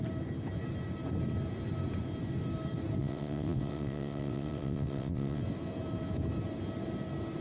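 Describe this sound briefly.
Steady airport drone with a constant multi-tone whine, typical of distant aircraft engines or ground power units running.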